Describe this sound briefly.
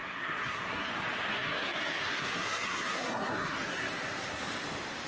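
Steady rushing outdoor noise beside a flowing river.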